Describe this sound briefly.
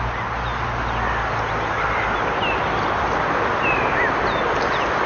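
Steady woodland background hiss with a few short, faint bird chirps scattered through it.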